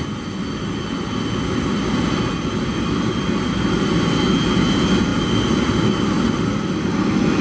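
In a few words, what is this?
jet engine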